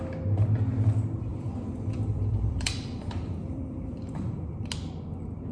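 A low, steady room hum broken by a few sharp clicks and creaks, spaced a second or two apart.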